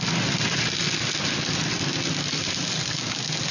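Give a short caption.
Khmer chive cakes (nom kou chhay) frying in a wide pan of oil.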